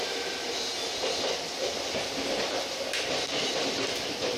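Tokyo Metro 05 series train running, heard from inside the car: a steady running hum with a cluster of sharp clacks and knocks from the wheels over the rails, loudest in the second half.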